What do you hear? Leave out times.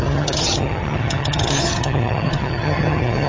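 Spinning reel ratcheting and clicking, with short bursts of hiss, as a big hooked catfish pulls against the rod during the fight. Low rumble of wind and handling underneath.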